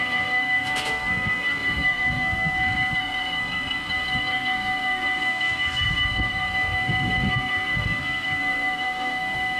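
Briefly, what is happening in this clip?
Level-crossing bells of a Dutch automatic half-barrier crossing ringing continuously in a rapid, steady pulse while the barriers are down, with a low uneven rumble underneath.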